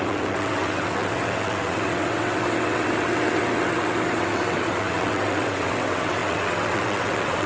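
Steady hum and hiss of an aquarium's aeration: an air pump running and a stream of air bubbles rising through the tank.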